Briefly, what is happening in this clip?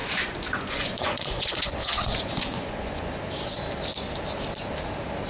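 Handling noise as a phone camera is moved and set in place: fabric rubbing close to the microphone.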